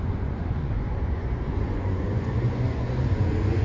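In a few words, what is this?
tram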